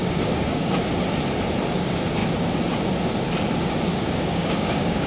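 Steady rushing of water pouring through a weir's sluice gate, an even, unbroken roar.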